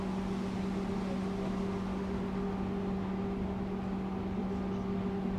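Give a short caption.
Tram standing still with a steady electrical hum from its onboard equipment.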